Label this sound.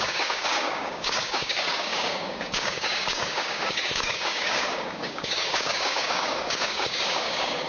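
handgun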